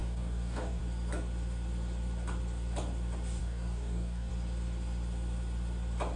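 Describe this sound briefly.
Light irregular ticks and scratches of a metal scribe marking weather stripping on a car's deck lid, over a steady low hum.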